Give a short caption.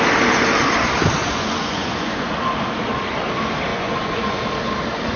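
Hunslet-built narrow-gauge steam locomotive Blanche working a train at a distance, a steady rumble of exhaust and carriages that grows louder.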